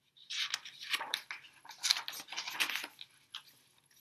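Paper pages of a hardcover picture book being turned, a run of crackly rustling and scraping that lasts about three seconds.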